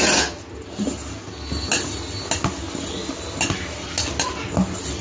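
Hand kneading crumbly semolina dough in a stainless steel bowl: irregular sharp knocks and scrapes against the metal, the loudest right at the start.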